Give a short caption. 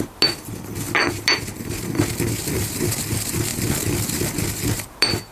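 Stone pestle pounding fennel seeds in a stone mortar.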